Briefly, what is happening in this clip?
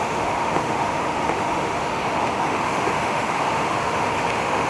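Stream water running steadily over rocks.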